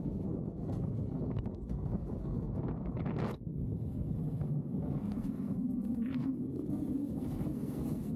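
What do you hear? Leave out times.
Wind buffeting the microphone of an Insta360 X3 action camera carried downhill at skiing speed: a loud, steady low rumble, with the hiss of skis carving through snow under it.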